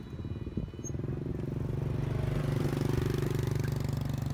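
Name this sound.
vehicle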